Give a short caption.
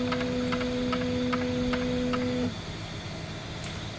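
Prusa i3 3D printer's stepper motors running through an auto-leveling routine.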